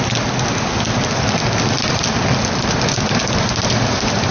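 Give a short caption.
Wood campfire in a stone ring crackling.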